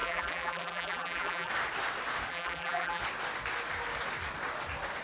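Audience applauding, the clapping fading toward the end.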